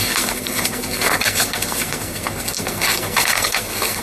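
Paper envelopes rustling as they are leafed through in a plastic storage box, with scattered light clicks and taps.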